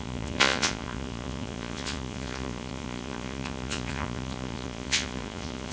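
A kitten suckling at a nursing bottle: scattered soft clicks and smacks over a steady low hum.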